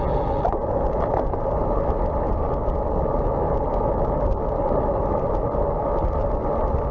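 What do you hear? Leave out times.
Steady rush of wind over a bike-mounted camera's microphone, mixed with road-bike tyres rolling on wet tarmac, at an even level throughout.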